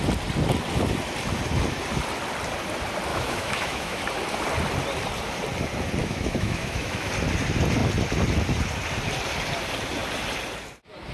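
Kosi River floodwater rushing at the barrage, a steady loud roar of water, with wind buffeting the microphone. The sound drops out for a moment near the end.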